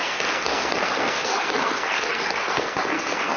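Audience applauding: dense, steady clapping from a room of people.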